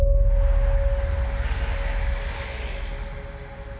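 A sound-design hit: a deep rumble that starts suddenly, with a steady hum on top and a hiss above, slowly fading over a few seconds.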